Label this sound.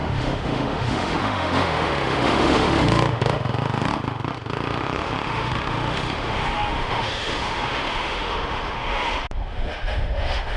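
dirt bike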